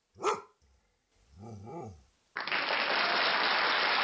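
A dog barks once on command, then gives a lower, drawn-out "rah rah rah" whose pitch rises and falls. From about two and a half seconds in, a loud, steady rush of noise takes over.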